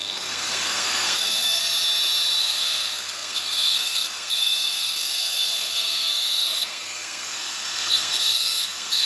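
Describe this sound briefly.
A handheld electric power tool runs against metal with a loud hiss, in long stretches broken by short pauses.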